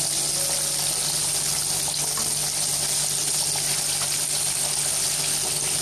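Batter-coated chicken pieces deep-frying in hot oil in a cast-iron pan: a steady sizzle and bubbling.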